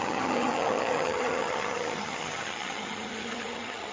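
Freight train rolling through a grade crossing: a steady rumble of wheels on rail that swells about a second in and then slowly fades.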